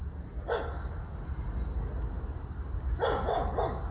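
A quiet pause with a steady high-pitched background tone running throughout. Faint mumbled speech comes about a second in and again near the end.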